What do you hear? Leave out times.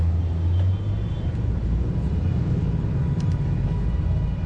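Road traffic heard from a moving bicycle: vehicle engines run close by over a steady low rumble.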